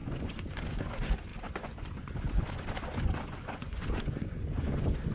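Wind rushing over the microphone of a rider on the move, with the rattle and clatter of a bike running over rough ground.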